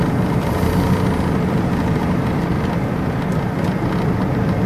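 Steady engine and road noise inside a moving van's cabin: an even low rumble with a faint steady hum above it.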